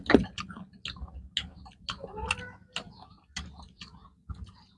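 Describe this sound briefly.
Several people eating crisp star gooseberries in a sour-spicy salad: crunchy chewing and mouth smacks, with spoons clicking on the bowl, as a string of irregular sharp clicks.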